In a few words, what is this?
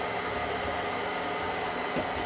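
stand mixer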